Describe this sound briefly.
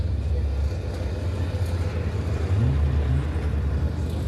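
A small hatchback car's engine running under load as it ploughs through a mud pit, its wheels throwing mud.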